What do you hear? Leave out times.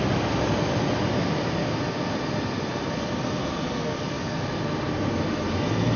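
Fendt 936 Vario tractor's six-cylinder diesel engine running steadily under load with a Veenhuis slurry tanker, along with the tanker's machinery noise.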